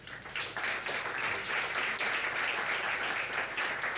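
An audience applauding: many hands clapping together, building up over about the first second and then holding steady.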